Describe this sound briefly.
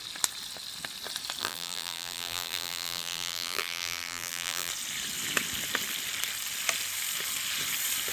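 Sliced onions and green chillies sizzling in hot oil in an iron kadai over a wood fire: a steady high hiss with scattered clicks and pops.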